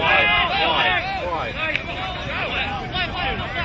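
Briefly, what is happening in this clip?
Several voices shouting and calling out at once during play.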